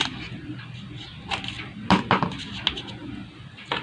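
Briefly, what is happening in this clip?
Hands handling paper and cardboard while sellotape is pulled and torn off its roll: scattered crinkling and a few sharp snaps.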